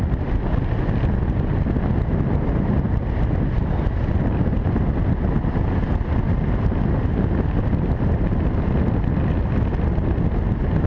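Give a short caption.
BMW 650 GS single-cylinder engine running steadily under way on a gravel road, with wind buffeting the microphone.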